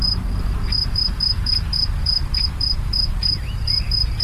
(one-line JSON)
{"title": "Niévroz, Locusts near the Henri Bridge - Criquets vers le Pont Henri", "date": "2011-04-30 16:25:00", "description": "Niévroz, Locusts near the Henri Bridge.\nCriquets vers le Pont Henri.", "latitude": "45.83", "longitude": "5.07", "altitude": "183", "timezone": "Europe/Paris"}